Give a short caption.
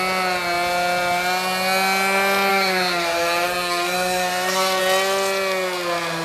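Radio-controlled aerobatic model airplane's motor and propeller running hard while the plane hovers nose-up on its propeller. The pitch dips and climbs again and again as the throttle is worked to hold the hover.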